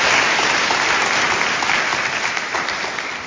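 A congregation applauding in praise. The clapping is faint and dies away toward the end.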